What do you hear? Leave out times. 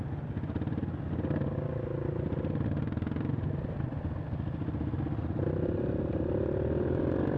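Honda CRF230 dirt bike's single-cylinder four-stroke engine running at low speed, heard from on the bike, its note rising and falling again and again as the throttle is opened and closed.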